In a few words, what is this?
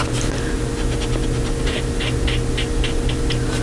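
blending tool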